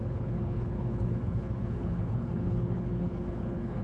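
Engine of heavy construction machinery running steadily at a constant pitch, with a steady whine above its hum, while a steel beam is being lifted.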